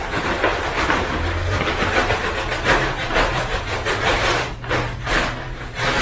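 Paper bag crackling and rustling as chopped dried madder root is tipped out of it slowly, the pieces pattering into a slow cooker pot of salt water. It comes in irregular spells, louder towards the end.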